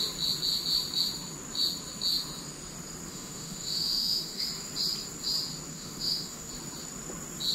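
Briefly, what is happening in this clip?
Forest insects calling.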